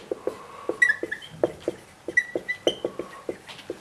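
A marker writing on a whiteboard: a quick run of light taps and strokes, with a few brief high squeaks as the pen drags across the board.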